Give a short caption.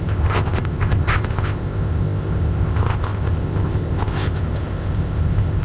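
Truck cab noise while driving: a steady low engine and road rumble, with scattered light clicks.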